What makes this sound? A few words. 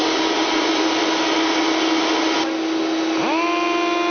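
shop vacuum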